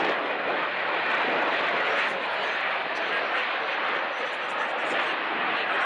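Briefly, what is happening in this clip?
Bombardier CRJ700 regional jet's twin tail-mounted turbofan engines running as it rolls along the runway, a loud, steady rush of jet noise.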